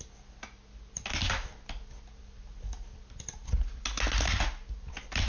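Computer keyboard keys being pressed: irregular clicks that come singly at first and then in short runs, the densest a little past the middle. A faint steady low hum lies under them.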